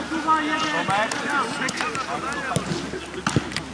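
Players shouting and calling on a football pitch, with several sharp thuds of a football being kicked; the loudest kicks come in the second half.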